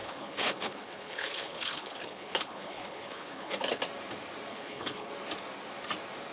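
Leftover ABS brim being scraped off a 3D printer's bed: a short rasping scrape about one to two seconds in, with scattered sharp clicks and ticks. A faint steady hum runs underneath.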